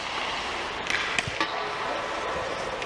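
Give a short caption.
Ice hockey play: skates scraping on the ice under a handful of sharp clacks of sticks and puck.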